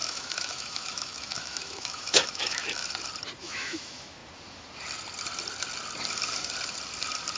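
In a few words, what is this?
fishing reel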